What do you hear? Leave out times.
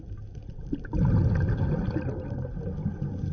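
Scuba diver breathing through a regulator underwater, about four slow breaths. Each breath is a hiss of air through the regulator on the inhale.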